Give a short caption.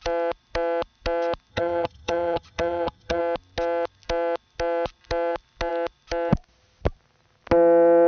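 Reorder (fast busy) tone on an analog telephone line.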